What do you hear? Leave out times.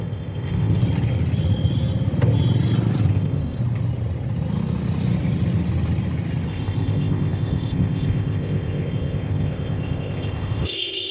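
Motorcycle running steadily through town traffic.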